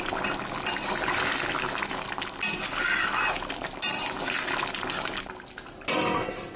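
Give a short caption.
A spoon stirring a thin, simmering prawn-and-pointed-gourd curry in a kadai, the gravy sloshing and the spoon scraping and clicking against the pan.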